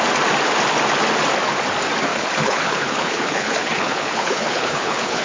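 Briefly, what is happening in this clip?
Shallow river water flowing over rocks, a steady rushing stream.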